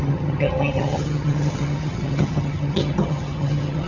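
Otis scenic glass elevator car travelling in its shaft: a steady low hum, with a few sharp clicks near the end, the loudest about three seconds in.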